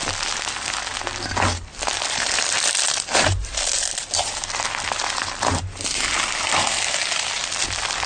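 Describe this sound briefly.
Foam-bead slime (floam) being pressed and pulled apart by hand: a continuous crackling crunch of the beads with many sharp clicks and snaps.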